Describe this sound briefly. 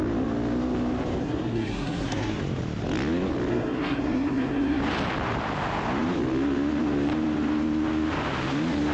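Dirt bike engine heard from the rider's helmet camera.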